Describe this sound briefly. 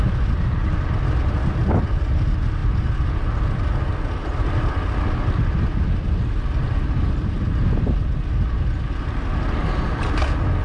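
Steady rush of wind on the microphone and tyre noise from a moving electric bike.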